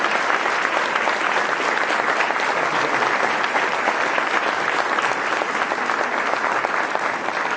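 Audience applauding steadily in welcome.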